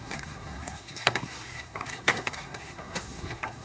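Locking pliers working the spring clamp on a rubber upper radiator hose as the hose is twisted loose: a handful of scattered short metal clicks and knocks over a steady low hum.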